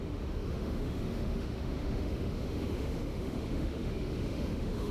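Wind buffeting the camera microphone: a loud, steady, fluttering low rumble.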